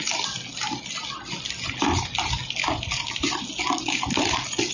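Metal spoon stirring curd, sugar and oil in a bowl into cake batter: irregular wet sloshing with light scraping of the spoon against the bowl.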